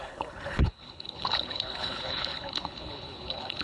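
Seawater sloshing and splashing around a camera held at the water's surface, with one loud thump just under a second in and small splashy ticks after it.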